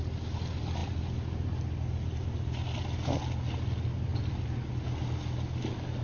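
A steady low engine-like hum, unbroken throughout, with a light rush of wind and sea noise over it.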